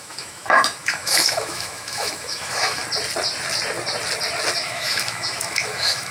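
Wet squishing of bare hands mixing rice with pork curry gravy, with chewing and lip smacking amid many small scattered clicks. There is one sharp knock about half a second in.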